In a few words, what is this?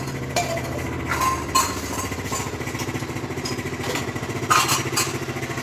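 machine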